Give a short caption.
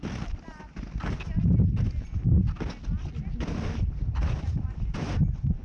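Footsteps crunching in snow at a steady walking pace, a short sharp crunch with each step.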